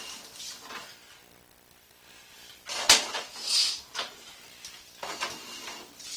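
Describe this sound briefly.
Sewer inspection camera's push cable being pulled back out of a cast iron drain line: irregular scraping and clattering.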